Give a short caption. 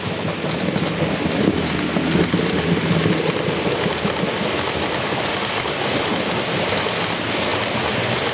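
HO scale model freight train of hopper wagons rolling past.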